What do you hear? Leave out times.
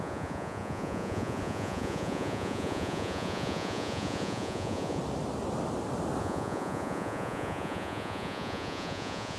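Ocean surf.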